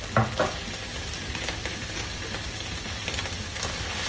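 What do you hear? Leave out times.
Diced vegetables sizzling steadily in a hot wok.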